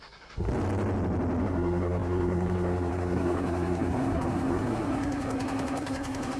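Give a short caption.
2012 Mustang GT California Special's 5.0-litre V8.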